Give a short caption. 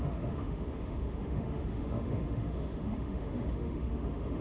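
Steady low running rumble heard from inside the cabin of an E4 series Max double-decker Shinkansen, with a few faint clicks over it, as the train pulls into a station.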